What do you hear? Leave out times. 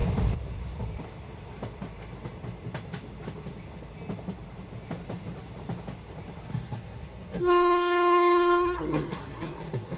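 Train running, heard from aboard.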